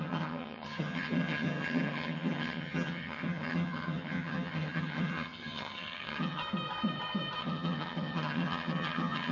Sri Kamadchi Ampal Temple, Hamm, Germany - Festival getting ready to move the Goddess
We return from the bazar just in time to join another procession around the temple. Everyone is gathering in front of the temple. Plates of offerings being passed over heads to the priest. Some women are carrying bowls of burning and smoking offerings on their heads. With much physical and sonic participation the statue of the Goddess is hoisted onto an ornate carriage. Everyone near grabs hold of one of the two thick robs pulling and eventually the carriage gets into motion. Women are gathered behind the carriage pushing and chanting...